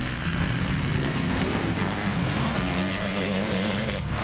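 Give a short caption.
Several motocross dirt bikes running on the track, their engines revving up and down as they accelerate and shift.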